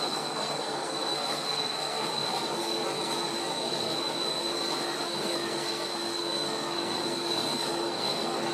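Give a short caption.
Monolayer blown film extrusion line running: steady machine noise from its motors and air blowers, with a constant high whine over it and a lower hum that comes and goes.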